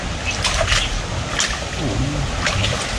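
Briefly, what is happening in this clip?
Stream water splashing and trickling as a hooked fish is played in toward the bank, with several short sharp ticks over a low wind rumble on the microphone.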